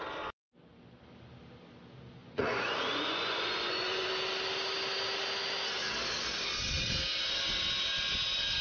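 Metal-cutting chop saw whose whine falls away as the blade spins down. After a short break the saw starts again, its whine rising quickly as the blade comes up to speed. From about six seconds in, the blade cuts into square steel tubing with a heavier grinding rumble.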